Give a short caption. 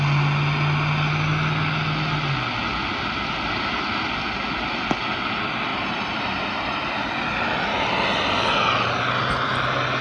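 Static hiss from a Grundig Satellit 800 Millennium shortwave receiver tuned across the AM medium-wave band, with no station coming through clearly.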